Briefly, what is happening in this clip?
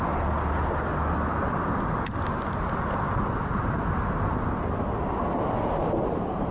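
Steady rumble of road traffic on a causeway bridge, heard from the water below.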